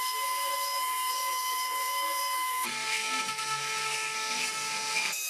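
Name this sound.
CNC router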